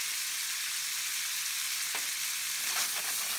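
Cubes of beef sizzling as they brown in a frying pan, a steady hiss with one sharp click about halfway through and a short flurry of crackles soon after.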